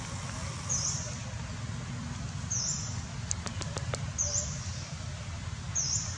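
Outdoor ambience: a steady low rumble, with a short high chirp repeating about every second and a half and a few faint clicks about three and a half seconds in.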